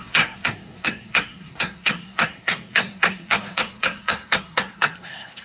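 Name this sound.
hammer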